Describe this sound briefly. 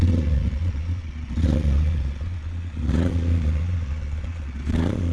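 Moto Guzzi Stelvio 1200's transverse V-twin running through a Mistral Exagon aftermarket silencer with its dB-killer baffle removed.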